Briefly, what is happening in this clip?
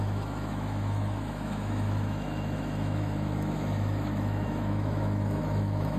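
John Deere 316 garden tractor engine running steadily under load while its mower deck cuts tall grass: an even, continuous drone.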